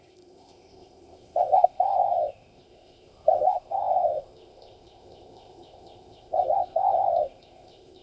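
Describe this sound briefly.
Spotted dove cooing.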